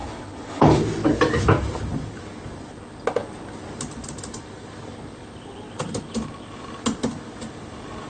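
Keys clicking on an HP laptop keyboard in short, scattered bursts of typing. About half a second in there is a louder knock followed by a brief rustle.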